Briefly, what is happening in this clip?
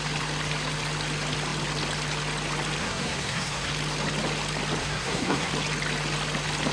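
Steady rushing water sound from the soundtrack of a video artwork played through the room's speakers, over a low steady hum.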